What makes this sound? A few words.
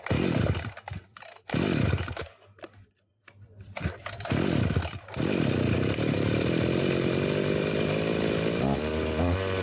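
brush cutter engine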